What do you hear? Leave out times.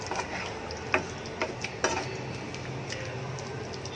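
Wooden spatula stirring taro pieces in a thin tamarind gravy in a nonstick pan.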